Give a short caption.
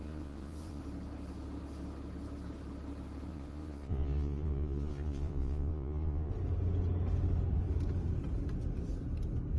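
A car on the move.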